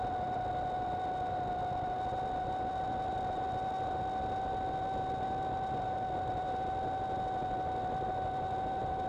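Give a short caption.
EGO CS1800 battery-powered electric chainsaw running flat out with its chain cutting through a large tree trunk, a steady high whine over the rasp of the chain.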